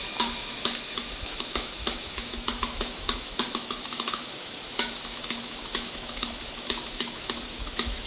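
Paintbrush dabbing oil paint onto a canvas on an easel: faint, light taps that come irregularly, a few a second.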